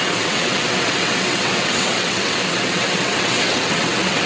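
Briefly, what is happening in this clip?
Heidelberg Speedmaster XL 75 Anicolor sheetfed offset press running: a loud, steady mechanical rush.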